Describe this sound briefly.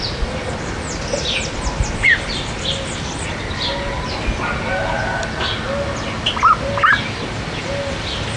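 Birds chirping and peeping in short scattered calls, some in quick high trills.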